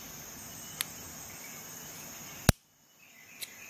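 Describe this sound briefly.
Insects chirring steadily in high, even tones.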